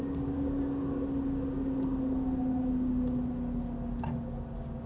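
Four sharp computer mouse clicks a second or so apart, over a steady low hum.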